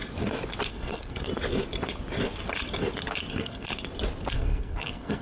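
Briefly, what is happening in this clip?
Close-miked chewing of a macaron.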